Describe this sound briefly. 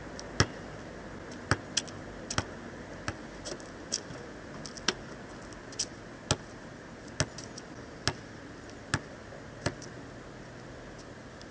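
Basketball bouncing on an asphalt court.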